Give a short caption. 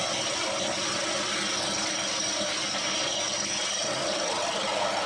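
Vertical milling machine running and cutting metal, a steady mechanical din with a constant hum.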